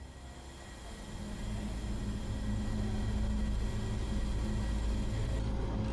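Road traffic rumble, the engine and tyre noise of a truck and car driving, steady and growing louder about half a second in. Near the end it gives way to a quieter steady hum with a faint tone.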